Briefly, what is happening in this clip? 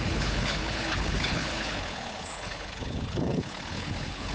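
JCB backhoe loader's diesel engine working under load as the front bucket pushes and lifts soil, its note rising and falling with the work. Scattered knocks and clanks sound over the engine.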